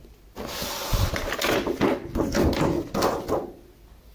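Cardboard toy boxes and plastic packaging being handled: a run of rustles and knocks, loudest from about a half to three and a half seconds in.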